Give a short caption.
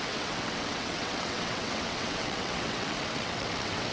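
The Dora river in flood, muddy water rushing hard and churning against a bridge pier and under a railway bridge: a steady, unbroken rush of water.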